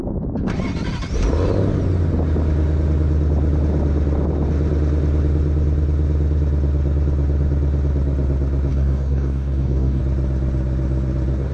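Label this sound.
car engine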